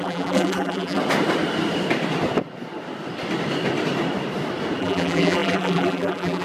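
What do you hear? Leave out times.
R160 subway train entering an underground station and slowing to a stop: a loud, steady rumble and clatter of wheels on the rails.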